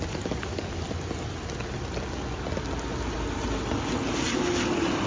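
Steady rain falling and water running, an even hiss over a low rumble that swells louder briefly about four and a half seconds in.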